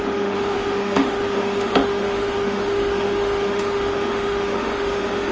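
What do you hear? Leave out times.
Steady hum of a kitchen appliance, two low tones over a hiss.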